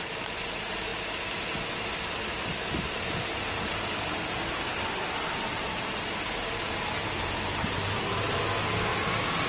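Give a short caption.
Subaru Legacy B4 3.0R's 3.0-litre flat-six engine idling steadily.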